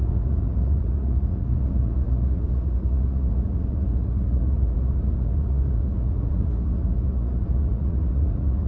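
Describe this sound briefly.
Steady low drone of a car ferry's engines running, a deep hum with a few steady tones on top.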